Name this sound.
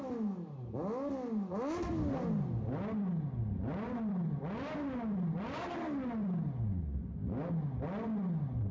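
motorcycle exhaust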